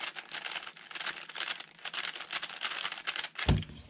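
Gan 12 Maglev 3x3 speedcube being turned very fast during a speedsolve: a dense, rapid run of plastic clacks and clicks. Near the end the turning stops and there is a single low thump.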